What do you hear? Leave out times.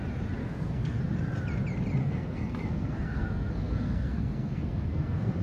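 Birds calling in short, repeated arched notes, singly and in pairs.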